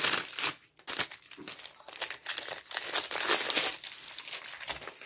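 Clear plastic packaging crinkling in irregular bursts as a rolled diamond-painting canvas in its plastic sleeve is handled, with a short pause about half a second in.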